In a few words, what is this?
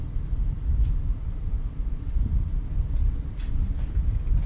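hand tools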